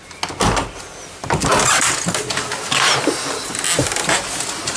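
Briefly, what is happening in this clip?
Glass sliding door being worked open.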